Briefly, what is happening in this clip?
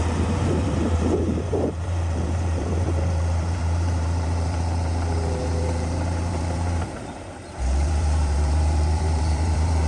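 Komatsu D53A crawler dozer's diesel engine running under load with a steady low drone, while the blade pushes a pile of soil and rocks.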